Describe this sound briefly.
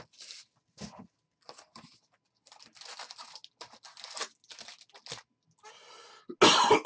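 Cardboard trading-card box and foil-wrapped card packs being handled, giving a run of short crinkling, rustling bursts.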